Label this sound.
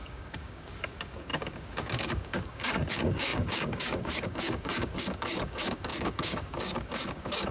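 ratchet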